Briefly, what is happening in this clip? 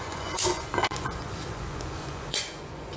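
Metal tuna tin being handled: a dozen or so sharp clicks and clinks scattered irregularly.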